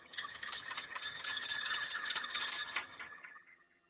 spoon on cup transformation - excited
Transformation 3 of the sound of a spoon stirring in a cup
alert, cup, excited, spoon